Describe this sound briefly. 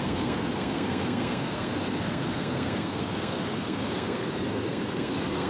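Waterfall plunging into a rock pool.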